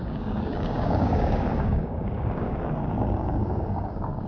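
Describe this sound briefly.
A vehicle passing close by on a city street.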